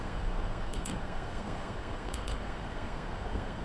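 A few light, sharp clicks over quiet room tone: two close pairs, about a second in and again about two and a half seconds in.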